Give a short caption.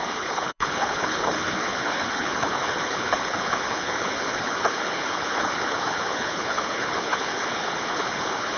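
Steady rain falling, a dense patter of drops.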